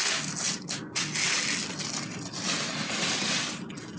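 Wrapper crinkling and tearing as it is pulled off a bundle of bottle rockets, with a sharp rip about a quarter second in and further rustling bursts that fade near the end.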